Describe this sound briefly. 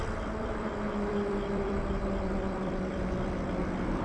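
Electric moto-style e-bike riding on pavement: wind rush and tyre noise under a steady motor whine that eases slightly in pitch as the bike slows.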